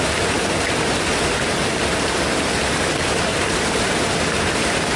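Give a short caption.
Heavy rain falling steadily on leaves and wet ground, with runoff pouring off a roof edge.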